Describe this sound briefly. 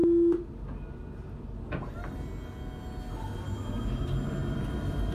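Alstom Citadis tram at a stop.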